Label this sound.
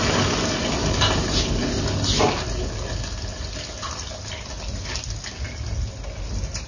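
simmering food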